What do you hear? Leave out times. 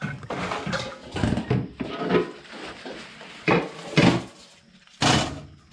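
Large aluminium steamer pot and its metal lid and trays being handled.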